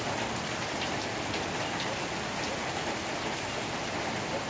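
Heavy rain falling steadily, with separate drop hits standing out here and there against the even hiss.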